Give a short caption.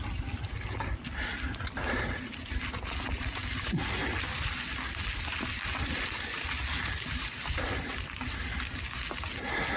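Bicycle rolling uphill over a forest track thick with dry fallen leaves: a steady rustle of tyres through the leaves.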